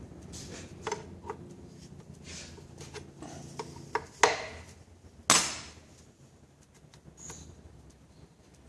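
Metal hand tools clicking and clinking against the fittings of a Graco 495 ST airless sprayer's pump as the hose is undone, with two sharp metal clanks about halfway through, the second ringing on briefly.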